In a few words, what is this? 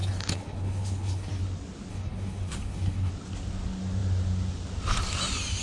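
fishing reel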